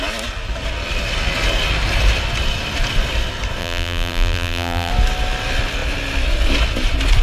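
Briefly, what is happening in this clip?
Beta 300RR two-stroke dirt bike engine revving hard under load, its pitch climbing and falling over and over with the throttle and gear changes.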